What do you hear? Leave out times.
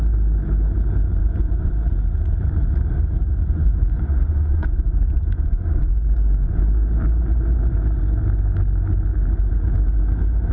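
Ice kart driving around an ice track, heard from a camera mounted low on the kart: steady, loud motor noise and rumble that keeps going throughout. The pitch rises and falls a couple of times as the kart speeds up and slows.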